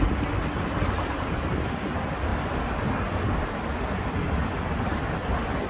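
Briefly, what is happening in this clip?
Wind buffeting the microphone of a camera on a moving bicycle: a steady low rush with no breaks.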